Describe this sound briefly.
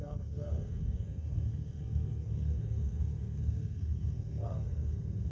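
Wind rumbling on the microphone across an open field, with a few faint distant voices and a thin steady high tone.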